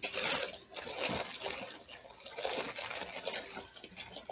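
Rustling and small clicks of a metal wristwatch being handled, in two stretches with a pause between.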